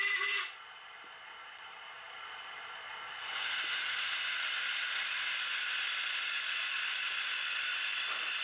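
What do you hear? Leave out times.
Sound decoder of a Hornby OO-scale Class 5 steam locomotive model, through a bass-enhanced speaker.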